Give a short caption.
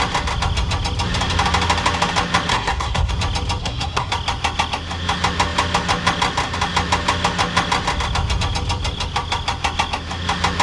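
A small motor running with a fast, even knocking rhythm and a low hum, as the toy crane truck's geared winch reels in the tow chain.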